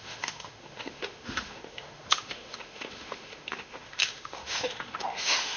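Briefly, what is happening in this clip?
Mouth sounds of a person eating chicken adobo and rice by hand: biting and chewing, with irregular sharp crunches and smacks.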